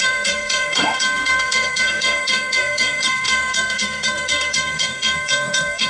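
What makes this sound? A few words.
crossing bell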